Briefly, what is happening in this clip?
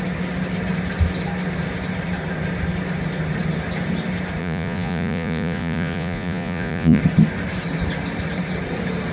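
Reef aquarium's circulating water running and dripping over a steady low pump hum.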